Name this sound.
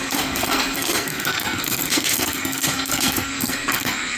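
bait dispenser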